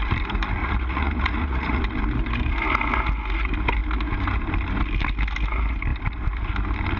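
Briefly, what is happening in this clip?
Mountain bike rolling fast over a dirt singletrack trail, heard through the rider's action camera: steady wind rush and rumble on the microphone, with frequent small knocks and rattles as the bike and camera jolt over bumps.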